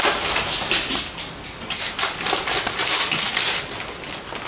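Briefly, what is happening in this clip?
Small dog tearing and crinkling paper in its bed.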